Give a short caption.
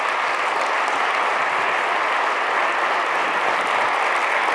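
Audience applause from a large seated crowd.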